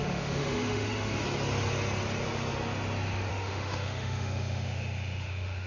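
An engine running steadily, a low drone that holds the same pitch throughout.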